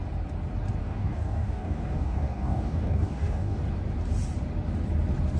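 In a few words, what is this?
vehicle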